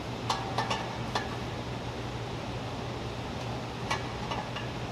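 Large pliers clicking and scraping on the flange of a stainless steel exhaust downpipe as the lip is bent flatter: a quick cluster of sharp metallic clicks about half a second to one and a half seconds in, and a couple more around four seconds, over a steady low hum.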